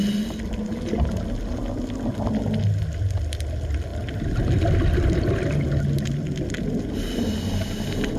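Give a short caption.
Underwater ambience: a deep, steady wash of water with low calls that slide up and down in pitch.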